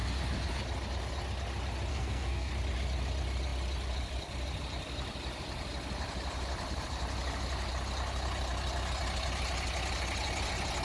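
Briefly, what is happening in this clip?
Mercedes-Benz SK 3538 8x8 tipper's V8 diesel engine idling with a steady low rumble.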